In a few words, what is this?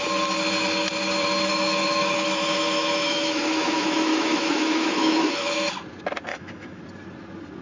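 drill press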